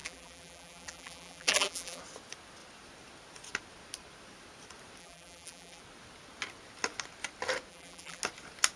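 Small black plastic spring clamps clicking and knocking against one another as they are squeezed open and fitted onto a miniature wooden table. There is one louder click about one and a half seconds in and a run of clicks later on.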